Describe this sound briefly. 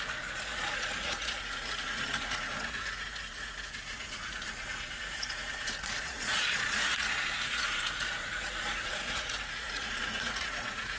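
A motorised toy car race track running: its small motor and plastic gears ratchet and rattle steadily as two toy cars are carried round the track.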